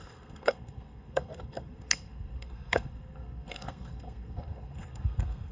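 Flat-blade screwdriver tip clicking and scraping against the plastic housing of a SpectrAlert Classic horn/strobe as it is worked into the case seam to pry it open, with the tool not yet going in. Scattered sharp clicks, one or two a second, over low rumble from handling the device.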